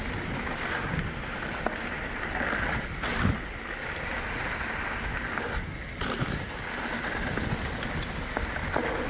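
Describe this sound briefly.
Wind rushing over the camera microphone as a mountain bike rolls fast down a dirt singletrack, with tyre noise on the dirt and a few sharp knocks and rattles from the bike over bumps.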